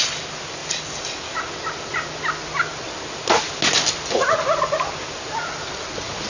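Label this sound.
wild turkey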